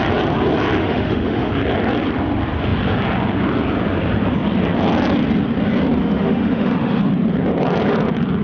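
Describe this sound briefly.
USAF F-16 Fighting Falcon's General Electric F110 turbofan roaring through a display pass.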